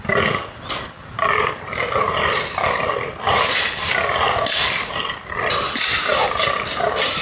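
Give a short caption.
Fallow deer bucks croaking in the rut.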